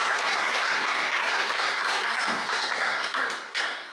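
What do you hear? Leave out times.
Audience applauding.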